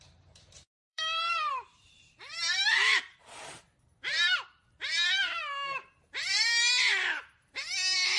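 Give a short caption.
A domestic cat meowing loudly again and again: about six long, drawn-out yowls, each falling in pitch.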